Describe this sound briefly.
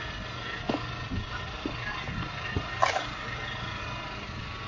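Open-air street market ambience: indistinct background voices over a steady low rumble.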